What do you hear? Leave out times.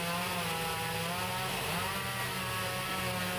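Sawmill band saw running and cutting through a timber slab, its drive drone wavering in pitch as the wood is fed.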